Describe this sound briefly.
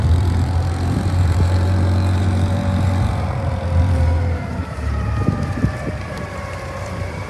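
Clark CGP25 LPG forklift running and driving, a steady low engine hum under a whine that falls and rises in pitch several times as the engine speed changes.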